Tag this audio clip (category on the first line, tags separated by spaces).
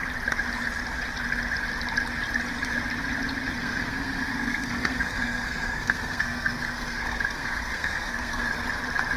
Soundscapes > Nature
alice-holt-forest data-to-sound Dendrophone natural-soundscape raspberry-pi soundscape weather-data